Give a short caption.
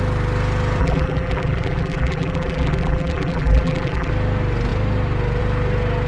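Bossworth Group firewood processor running steadily, a constant whine above an even low drone, with no cutting or splitting heard.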